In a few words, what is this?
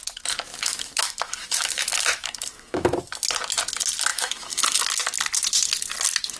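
plastic packaging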